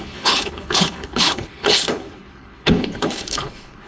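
Ratchet wrench clicking in short strokes as the freshly cleaned engine ground-strap connection is tightened back down. About two strokes a second, a pause, then a quick few more.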